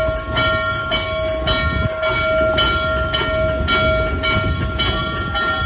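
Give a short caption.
Norfolk & Western J-class 4-8-4 steam locomotive No. 611 running slowly, with an even, regular beat over a low rumble and a constant steady tone, slowly fading.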